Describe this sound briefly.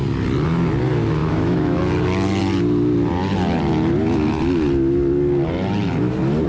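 Honda XR100R's small single-cylinder four-stroke engine ridden hard, revving up and dropping back over and over as the rider shifts and brakes for turns, heard close up from the bike itself.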